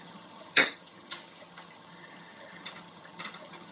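Light clicks and ticks of hand tools and wires working at the terminals of a light fitting's metal base: one sharper click about a second in, then fainter scattered ticks.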